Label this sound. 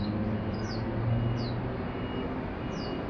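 white-eye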